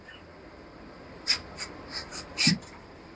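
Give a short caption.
Steam iron on a pressing table hissing.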